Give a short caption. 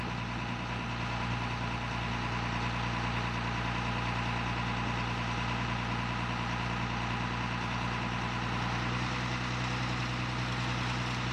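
Caterpillar 3116 inline-six diesel engine of a rollback truck running steadily at idle while the PTO-driven hydraulics tilt and slide back the bed, its drone shifting slightly now and then.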